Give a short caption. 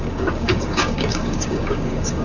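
Close-miked wet chewing and lip-smacking of people eating rice and tocino with their hands: scattered small mouth clicks.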